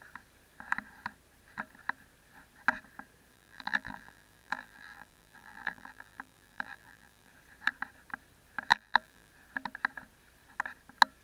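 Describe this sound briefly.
Sea water splashing and sloshing against a camera held partly underwater as it moves through the shallows.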